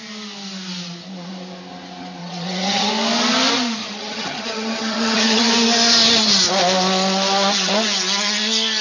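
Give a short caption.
A race car's engine revving hard as it climbs a slalom course, its pitch rising and falling over and over as it accelerates and backs off between the cone chicanes.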